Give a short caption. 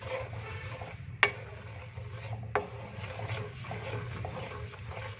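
Wooden spoon stirring and scraping semolina roasting in ghee in a non-stick kadhai, with a faint sizzle of the hot ghee. Scattered clicks and knocks of the spoon against the pan.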